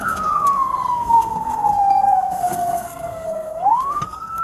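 Police car siren on a slow wail, from inside the patrol car: it holds high, falls gradually for a few seconds, then sweeps quickly back up near the end.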